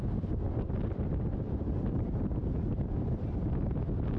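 Heavy wind buffeting the microphone on a speedboat running at speed over open sea, with the rush of water and spray off the hull underneath.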